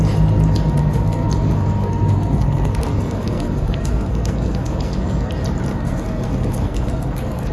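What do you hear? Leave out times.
Small poodle chewing and licking soft durian flesh: many small, irregular wet smacks and clicks of tongue and lips.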